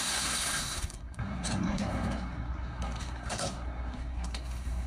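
Cordless ratchet running for about a second and a half, backing a bolt out of an aluminium transom bracket. A short murmur of voice follows, then a sharp metallic click about three and a half seconds in.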